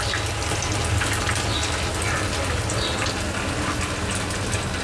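Batter-coated broccoli florets deep-frying in hot oil in a frying pan: a steady sizzle with scattered small crackles and pops.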